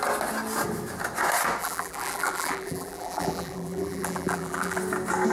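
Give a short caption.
A small cardboard SSD box being handled and slid open by hand.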